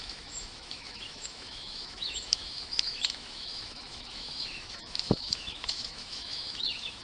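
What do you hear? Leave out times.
Birds chirping irregularly in the roadside trees over a faint low rumble from the moving bicycle.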